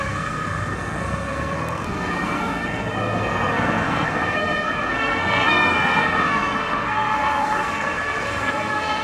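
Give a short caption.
Several German two-tone emergency-vehicle sirens (Martinshorn) sounding at once, each stepping between its two pitches and out of step with the others.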